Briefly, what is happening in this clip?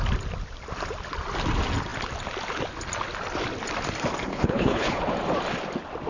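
Wind buffeting the microphone and rustling handling noise, with water sloshing, coming in uneven rushes and deep bumps as an angler wades and works a fly rod and reel.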